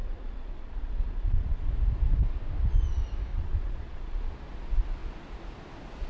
bilbao marzana bridge
Some gulls, vehicles and people near the Ria of Bilbao, right next to the pier of Marzana